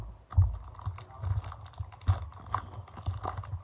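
A stack of trading cards set down on a wooden table with a couple of dull knocks, then a card-pack wrapper crinkling and tearing open in many small crackles and ticks.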